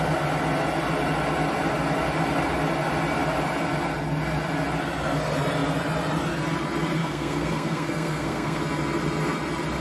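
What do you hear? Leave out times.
Handheld gas blowtorch burning steadily with a constant roar, heating a two-stroke piston to loosen rings stuck by carbon.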